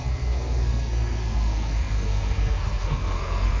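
A car's low, steady rumble, engine and road noise heard from inside the moving car's cabin, growing a little louder toward the end.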